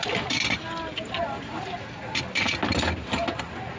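A series of sharp clicks and clinks from tools and materials being handled on a florist's work counter, with faint voices in the background.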